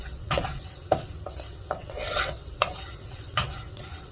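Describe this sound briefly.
Wooden spatula stirring vermicelli as it roasts in a coated pan, a steady scraping rustle of the strands against the pan, broken by irregular knocks of the spatula on the pan.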